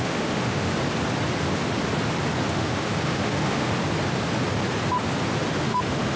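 Loud, steady white-noise hiss, played as a distraction for a listening exercise. Two short high beeps come near the end.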